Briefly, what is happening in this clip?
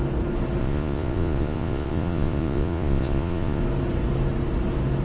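Steady low hum of room background noise, with a few faint soft clicks.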